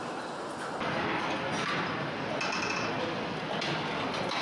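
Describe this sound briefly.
Engine assembly line sound: a steady machinery hum.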